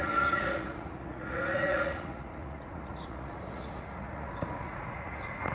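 An animal calling twice, about a second and a half apart, each call short and rising then falling in pitch.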